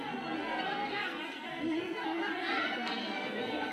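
Crowd chatter: many guests talking at once in a crowded hall, a steady babble of overlapping voices.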